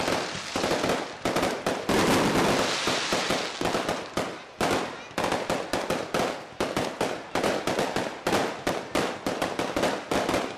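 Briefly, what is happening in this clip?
Aerial fireworks going off in a rapid barrage.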